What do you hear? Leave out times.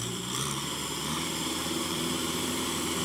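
Kubota diesel tractor engine working a rotary tiller through a wet paddy. Its pitch rises and falls a few times as the throttle changes.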